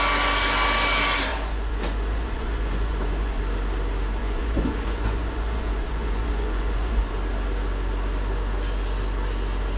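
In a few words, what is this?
hair dryer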